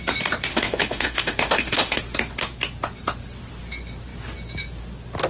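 A few people clapping their hands: quick, uneven claps for about three and a half seconds, then dying away, with a last clap or two near the end.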